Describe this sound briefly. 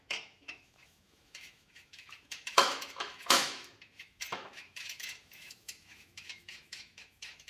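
Small metal bicycle parts clicking and clinking in irregular bursts as a mudguard stay, washer and nut are handled and fitted onto a bicycle's rear axle by hand.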